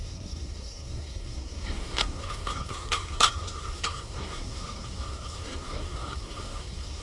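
Several sharp clicks from an ice-fishing reel being handled, then a faint steady whir of the reel free-spooling as line pays out down the hole, stopping near the end.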